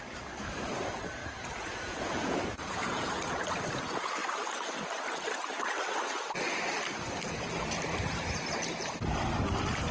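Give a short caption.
Small lake waves lapping at a sandy shore, an even wash of water, with wind rumbling on the microphone in parts; the sound changes abruptly a few times as the shots cut.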